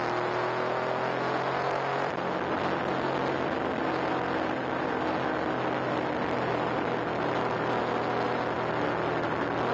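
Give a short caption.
Porsche 964 Turbo's air-cooled turbocharged flat-six heard from inside the cabin at racing speed, its pitch climbing and falling back several times as the car is driven hard through the corners.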